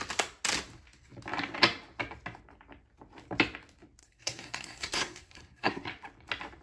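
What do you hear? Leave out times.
A deck of oracle cards being shuffled by hand.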